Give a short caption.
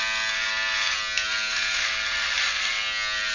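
Kemei rechargeable foil shaver running with a steady buzz as it is moved over the neck, its foil head cutting stubble. It is on a partly run-down battery, not charged that day.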